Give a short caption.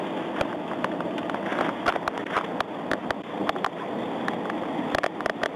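Handling noise on an officer's body-worn microphone: a steady rushing noise with frequent irregular crackles and clicks, like the mic rubbing against clothing.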